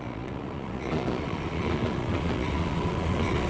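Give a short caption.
A two-car Metra commuter train, led by a sloped-nose EMD F40PHM-2 diesel locomotive pulling bilevel coaches, approaches, passes close at speed and pulls away, with engine and steel wheels running on the rails.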